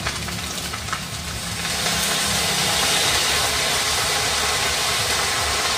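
Maggi noodles and fried vegetables sizzling in a kadai over a gas flame. The sizzle grows louder about one and a half seconds in and then holds steady.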